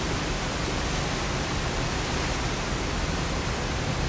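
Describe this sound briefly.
Steady rushing noise of the open sea heard from a cruise ship, even and unbroken throughout.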